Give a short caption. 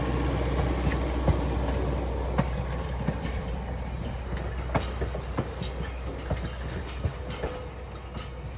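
Railroad passenger coaches rolling past and away, a steady rumble of wheels on rail with irregular clicks as the wheels pass over the rail joints. The sound fades steadily as the last car goes by.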